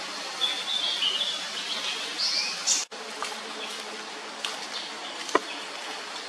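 Forest ambience: a bird gives a few short high chirps in the first half. After a brief dropout about three seconds in, a steady insect buzz takes over, with a few faint clicks.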